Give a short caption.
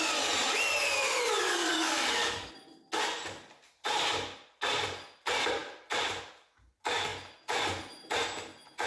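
Milwaukee M18 compact brushless drill driver in speed 2 driving a long 7 1/4 inch screw into a wooden beam.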